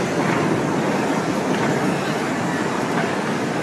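Large horizontal stator coil winding machine running, its winding head turning and drawing wire onto the coil forms: a steady mechanical whirr with a few faint ticks.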